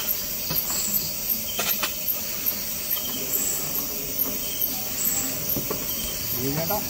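Crickets chirping steadily at night, a faint high pulse about three times a second, with a couple of sharp knocks.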